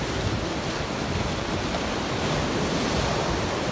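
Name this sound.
ocean waves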